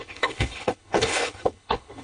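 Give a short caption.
Cordless drill boring a hole down into a wooden block.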